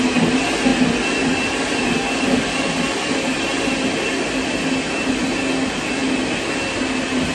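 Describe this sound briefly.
Electric blender running steadily, grinding seeded guajillo chiles into a sauce, with a faint whine over the motor.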